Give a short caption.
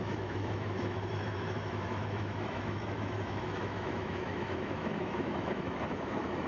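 GT22 diesel locomotives and their passenger coaches passing each other, the train rumbling on the rails with a steady low engine hum.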